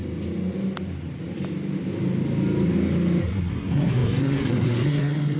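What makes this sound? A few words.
vehicle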